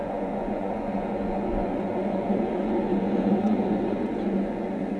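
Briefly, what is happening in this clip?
Gilmour Space Eris rocket lifting off.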